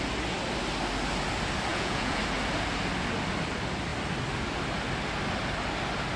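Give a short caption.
Floodwater rushing steadily across a flooded road, with cars ploughing through the deep water and splashing.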